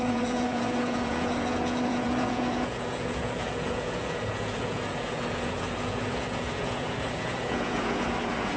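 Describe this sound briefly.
New Holland FX60 self-propelled forage harvester working in standing maize: its engine and chopping gear run under load as a loud, steady mechanical drone with a hum.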